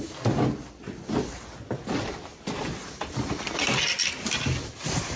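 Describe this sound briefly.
Footsteps and body movement over debris, with clothing and handling noise rubbing on the phone's microphone.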